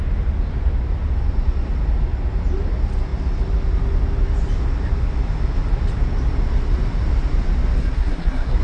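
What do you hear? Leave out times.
Pacific National NR-class diesel-electric locomotive hauling a freight train at slow speed.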